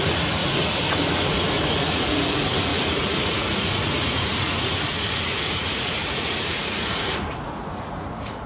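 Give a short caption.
Bathroom sink tap running in a steady stream as metal lash tools are rinsed under it.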